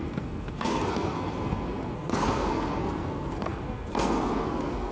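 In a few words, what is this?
tennis ball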